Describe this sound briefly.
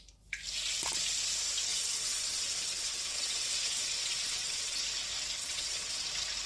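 Battered tempeh slices deep-frying in hot oil in a wok.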